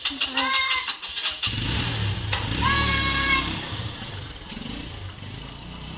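Commuter motorcycle engine starting about one and a half seconds in, then running as the bike pulls away, fading as it rides off.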